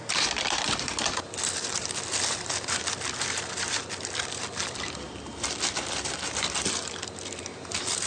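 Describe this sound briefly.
Disposable plastic glove and paper liner crinkling in irregular bursts as egg wash is spread by hand over bread pastries.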